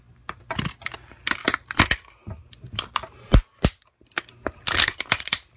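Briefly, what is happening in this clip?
Toy model Range Rover Sport being crushed under a steel-toe work boot: scattered sharp cracks and snaps as its body, roof and pillars give way, coming in bunches with short quiet gaps between.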